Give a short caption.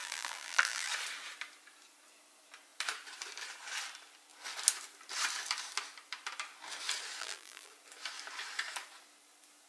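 Handling noise from a potted peperomia being moved by hand.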